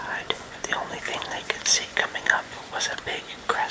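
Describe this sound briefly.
A man whispering, reading a story aloud in short phrases.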